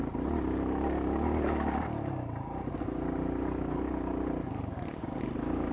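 Dirt bike engine running steadily on a trail, its pitch rising and dipping a little as the throttle is worked.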